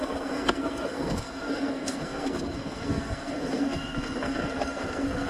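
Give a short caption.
Mountain bike rolling over a bumpy dirt track: tyre rumble and rattle, with a few sharp ticks from knocks over bumps and a steady buzzing hum underneath.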